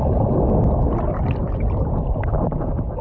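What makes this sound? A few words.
water splashing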